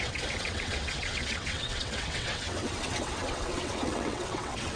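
Small birds chirping: a quick, even run of short high chirps over the first two seconds, then scattered calls, with a few faint clicks.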